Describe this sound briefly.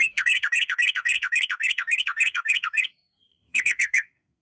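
Caged yellow-vented bulbul singing loudly: quick runs of short chirping notes broken by brief pauses.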